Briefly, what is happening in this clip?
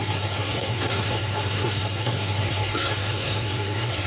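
Hand kneading and squishing wet marinated chicken pieces in an aluminium bowl, with a few sharp clicks against the bowl's side. Under it runs the steady sizzle of potatoes frying in oil.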